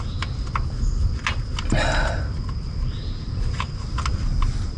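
Scattered light clicks and taps of a pick, fingers and the plastic sensor clip working the rear coolant temperature sensor loose from the back of a 2.5 L engine's cylinder head. The sharpest click comes about one and a half seconds in, over a low steady rumble and a faint steady high tone.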